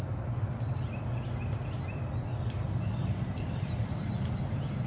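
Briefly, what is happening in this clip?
2006 Bard wall-hung heat pump running steadily in cool mode, a low, even hum.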